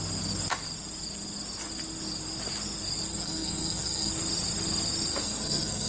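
Crickets chirping steadily over a low, steady hum, with a sharp click about a second in and another near the end.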